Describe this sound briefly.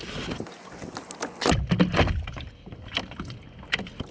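Scattered knocks, clicks and rubbing of gear and rope being handled aboard a plastic pedal kayak, over a steady low rumble.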